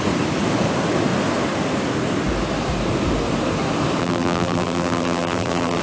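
Surf breaking on a sandy beach: a steady, even rush of waves.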